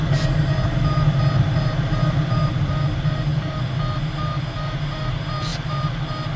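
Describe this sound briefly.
Steady rush of air in a glider cockpit.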